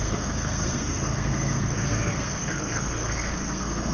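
Steady forest-edge ambience: a high, even insect drone over a low steady rumble, with a few short bird chirps in the second half.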